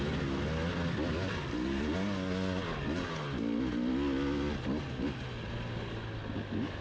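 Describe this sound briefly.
Husqvarna enduro dirt bike engine ridden off-road, its pitch rising and falling again and again as the throttle is worked.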